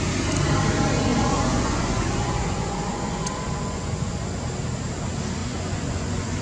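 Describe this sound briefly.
Road traffic passing by, cars and motorbikes, one vehicle after another swelling and fading.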